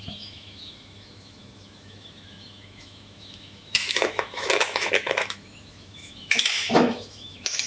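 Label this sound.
measuring spoon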